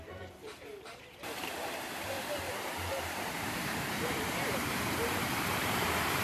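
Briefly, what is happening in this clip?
Water rushing down a man-made rock cascade into a pond.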